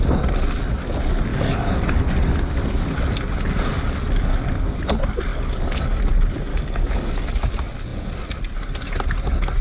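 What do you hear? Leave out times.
Mountain bike ridden fast down a rocky dirt singletrack, heard from an on-board camera: wind buffeting the microphone over the rumble of tyres on dirt and stones, with frequent knocks and rattles as the bike hits rocks.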